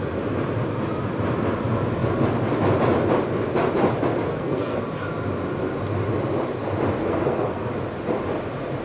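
London Underground Victoria line train running through a tunnel, heard from inside the carriage: a steady rumble and rattle of wheels on the track, getting a little quieter towards the end.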